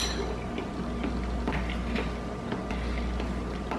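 A person chewing a mouthful of chunky canned soup, giving faint, scattered mouth clicks about every half second over a low steady hum.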